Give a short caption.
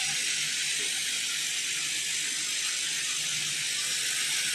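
Steady hiss with a faint low hum from the CO2 laser cutting machine's fans running while the cutting head stands idle.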